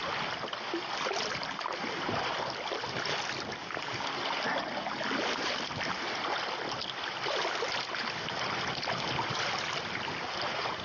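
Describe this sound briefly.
Kayak being paddled through choppy water: irregular splashes of the paddle and small waves against the hull, over steady wind noise on the microphone.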